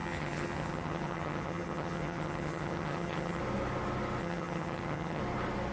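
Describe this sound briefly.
Wood lathe running steadily with a motor hum and whine.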